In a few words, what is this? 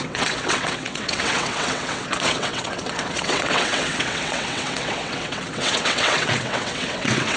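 plastic bag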